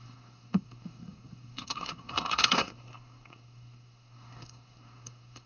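A sharp knock about a second in, as a plastic glue bottle is set down on a glass crafting mat, then about a second of quick small clicks and clatter from hard craft tools being handled, with a few faint ticks after.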